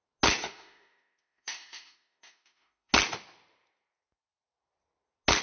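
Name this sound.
pistol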